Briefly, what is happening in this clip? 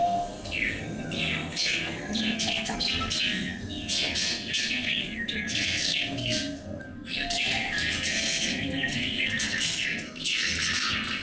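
Parrot chicks in the nest calling over and over with harsh, noisy chirps.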